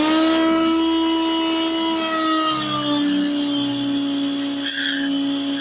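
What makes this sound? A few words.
pressure washer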